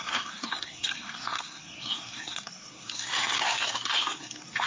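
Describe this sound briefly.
Hands groping for fish in shallow mud and water, making irregular wet squelches and sloshes.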